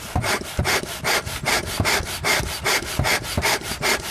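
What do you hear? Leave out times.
Hand pump inflating an inflatable stand-up paddle board, each stroke a rasping whoosh of air.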